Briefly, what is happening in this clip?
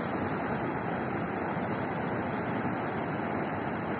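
A swollen river in flood, its brown water rushing steadily around bridge piers: an even, unbroken rushing noise.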